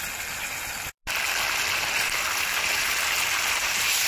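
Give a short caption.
Chicken feet in a thickening sweet soy and chilli sauce sizzling and bubbling in a frying pan over a wood fire, a steady hiss as the sauce reduces.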